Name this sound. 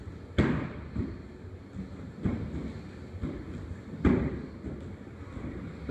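box jumps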